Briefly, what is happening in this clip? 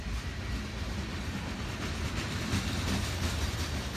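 Freight train cars rolling past close by: a steady low rumble of steel wheels on rail.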